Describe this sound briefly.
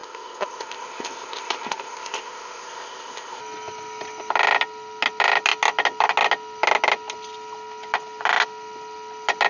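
Steady electric hum of a Grabo battery-powered vacuum tile lifter holding a large porcelain tile, with scattered light clicks.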